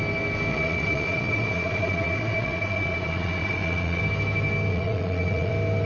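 Helicopter cabin noise in level flight: a steady low rumble of the rotor and engines with a constant high whine over it, loud and unchanging.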